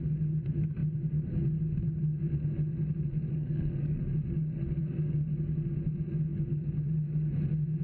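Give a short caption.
Steady drone and road rumble of a moving road vehicle, picked up by a camera mounted on it, holding one low pitch without change.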